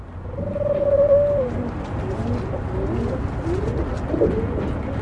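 Homing pigeons cooing. A long warbling coo comes about half a second in, followed by shorter overlapping coos, over a steady low background rumble.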